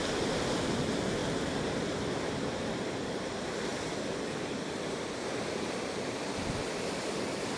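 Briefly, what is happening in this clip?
Ocean surf washing in over rocks and sand: a steady rush of breaking and receding water.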